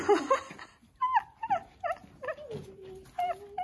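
An animal giving a run of short, high whining calls, each falling in pitch, about three a second, after a brief loud rustling burst at the start.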